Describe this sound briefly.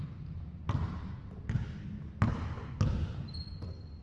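Basketball dribbled on a wooden gym floor: sharp bounces at an uneven pace, some in quick runs, each with a short echo from the large hall.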